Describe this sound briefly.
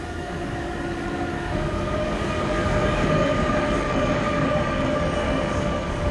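A single electric locomotive running light approaches and grows steadily louder, with several steady whining tones from its electric traction equipment over a low rumble.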